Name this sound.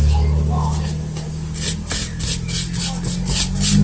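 paintbrush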